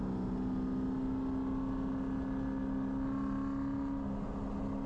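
Supercharged Chevy SS's V8 heard from inside the cabin, holding a steady drone at an even cruising speed with no change in pitch, over low road rumble.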